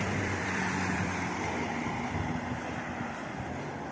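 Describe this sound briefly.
Steady outdoor rushing noise of wind and distant traffic.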